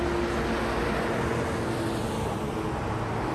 Sound effects > Vehicles
Sun Dec 21 2025 (15)
road, truck, highway